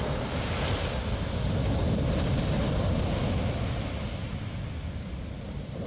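Ocean surf breaking and washing up the beach, with wind rumbling on the microphone. The wash swells about one and a half seconds in, then eases.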